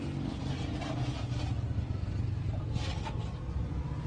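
A motor vehicle engine running steadily, with a few short clinks over it.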